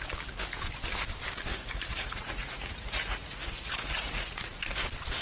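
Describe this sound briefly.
Wild boar moving over dry leaf litter, with irregular crackling and rustling steps and a low steady rumble underneath.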